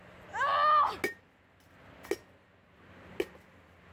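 A hockey stick whacking a pumpkin, three sharp blows about a second apart, as the pumpkin cracks open. A short yell comes just before the first blow.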